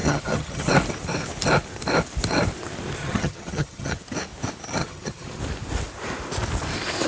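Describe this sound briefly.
Hand tool digging and scraping dry, gritty soil while a hole is dug out to bed a trap.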